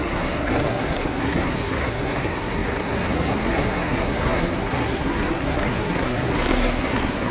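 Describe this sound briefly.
Solis 6024 tractor's diesel engine running steadily while its front loader lifts, dumps and backs away.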